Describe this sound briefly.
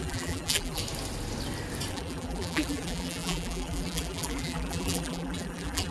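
Parathas frying: a steady sizzle with scattered crackles and pops.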